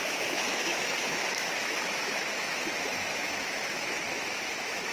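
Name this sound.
stream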